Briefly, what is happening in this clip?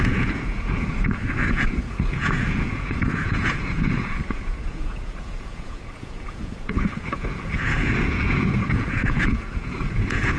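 Kayak paddling: water splashing and swishing off the paddle blades in rhythmic surges, with irregular sharp clicks and knocks over the top.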